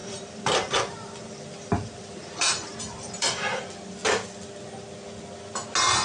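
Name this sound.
spatula on griddle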